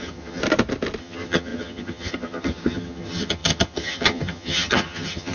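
Plastic centre armrest cubby box lid of a Lotus Carlton being worked onto its hinge rod by hand: a scatter of light plastic clicks and knocks with soft handling scrapes, the two sharpest clicks about four and a half seconds in as the hinges snap onto the rod.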